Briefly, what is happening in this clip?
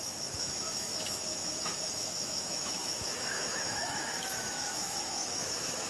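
Steady high-pitched insect chorus with a fast pulsing shimmer, with a few faint short whistles over it now and then.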